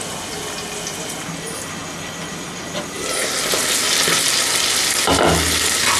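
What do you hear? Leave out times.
Sliced onions, dried red chillies and curry leaves sizzling in hot oil in a non-stick wok, stirred with a metal slotted spoon that scrapes and clinks against the pan.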